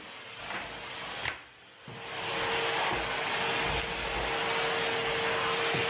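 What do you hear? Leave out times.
Numatic tub vacuum cleaner running with a steady motor whine and rushing air as the stairs are hoovered, with a few knocks of the nozzle.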